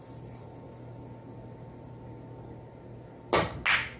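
A soft draw shot on a pool table. Near the end the cue tip strikes the cue ball, and about a third of a second later the cue ball clicks sharply into the object ball; the second click is the louder.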